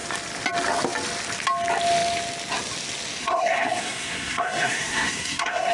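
Chopped shallots sizzling in hot oil in a large, wide metal cooking pan while a long metal ladle stirs them. The ladle knocks against the pan five times, and each knock leaves the pan ringing with a clear tone.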